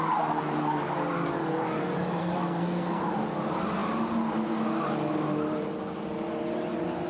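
Several old saloon stock cars racing together on a dirt oval, their engines running hard at steady revs with the notes overlapping, and tyres skidding on the loose surface.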